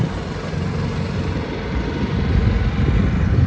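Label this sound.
generator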